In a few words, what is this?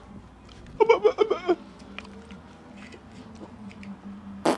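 human voice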